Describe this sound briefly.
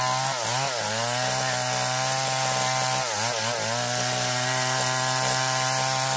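Stihl MS 382 two-stroke chainsaw running at full throttle while cutting into a mahogany trunk, its engine pitch sagging and recovering as the chain bites into the wood.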